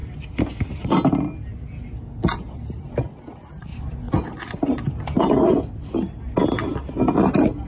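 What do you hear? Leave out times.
Thin metal wall molding for a suspended ceiling being worked with tin snips and handled: a run of sharp metallic clinks and short crunchy snips, with pauses between them.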